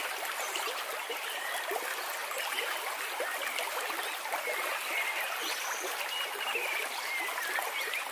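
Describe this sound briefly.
Shallow snowmelt stream trickling and gurgling steadily over grass.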